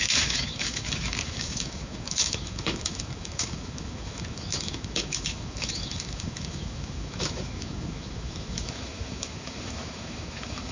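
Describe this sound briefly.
Dry branches and twigs snapping and cracking irregularly as they are broken up by hand for firewood, with several louder sharp snaps.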